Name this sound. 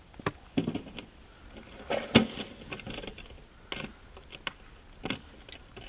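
clothing rustle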